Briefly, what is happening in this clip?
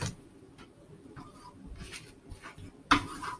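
Paintbrush scrubbing over watercolor paper: faint, scratchy brush strokes in a few short bursts.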